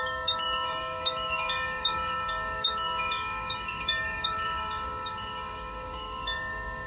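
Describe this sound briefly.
Koshi chime, a bamboo-bodied wind chime with tuned metal rods, being rung: the clapper strikes the rods in an irregular shower of bright notes that ring on and overlap.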